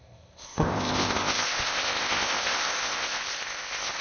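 Lit pieces of small crackling pyrotechnic sticks: a brief hiss as they catch, then a sudden burst of dense crackling and popping about a second in that goes on without a break, easing only slightly.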